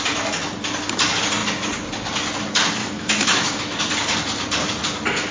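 Computer keyboard being typed on: quick, irregular clicks of keystrokes, over a steady faint hum.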